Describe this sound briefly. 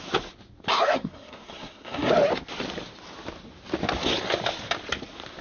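Rustling and irregular knocks of bedding being handled and spread out: an electric heating mat laid over the bed.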